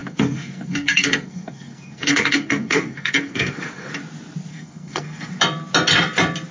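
Sharp metal clicks and clinks of a 22 mm box wrench working a downstream oxygen sensor loose on an exhaust downpipe, coming in several short clusters.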